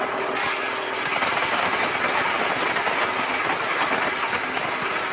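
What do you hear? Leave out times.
Areca-nut cracking machine running with nuts feeding through it: a steady motor hum under a dense rattle of nuts being cracked.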